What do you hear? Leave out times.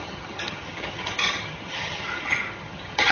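Metal ladle scraping and clinking against a steel kadai as soup is stirred, in short irregular strokes.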